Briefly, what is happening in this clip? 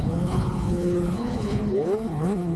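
Several youth mini dirt bikes riding, their small engines revving up and down with pitch rising and falling in quick swoops.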